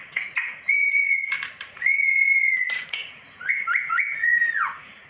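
Indian ringneck parakeet whistling: short rising whistles, then two long held notes, more quick rising whistles and a falling note near the end. A few sharp clicks fall between the whistles.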